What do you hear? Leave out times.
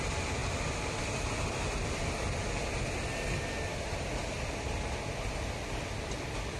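Indian Railways passenger coaches rolling past at speed.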